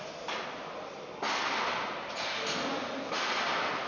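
Four sharp knocks from metal store shelving being assembled, about a second apart, the second and fourth the loudest, each echoing away in a large, bare hall.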